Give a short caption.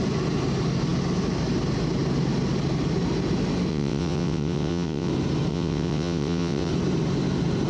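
Helicopter in flight heard from inside the cabin: a loud, steady engine and rotor noise with a deep hum.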